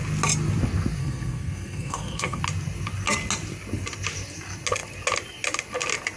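A steel spoon clicking and scraping against a stainless-steel bowl and a small steel cup as puffed-rice churumuri is spooned into the cup: a string of light, irregular clicks, the sharpest about three seconds in.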